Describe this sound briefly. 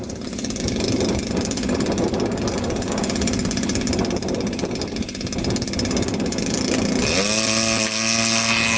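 DL-50 single-cylinder two-stroke gas engine turning the propeller of a quarter-scale Extra 300S RC airplane during takeoff and flight.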